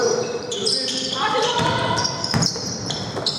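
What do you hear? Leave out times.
Basketball bouncing on a hardwood court during live play, with players' and coaches' voices calling out almost without pause, echoing in a large hall.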